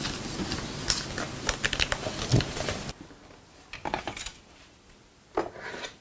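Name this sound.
kitchen items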